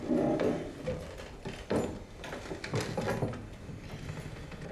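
A single sharp knock about two seconds in, with fainter, softer sounds before and after it.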